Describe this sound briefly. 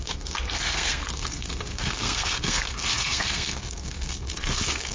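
Wet, dyed gym chalk crushed and kneaded by hand in a plastic bowl: a dense, gritty crunching and squishing of damp chalk chunks and thick paste, one irregular crackle after another without a break.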